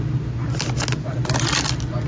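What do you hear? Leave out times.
Handling of Pokémon trading cards and a foil booster-pack wrapper.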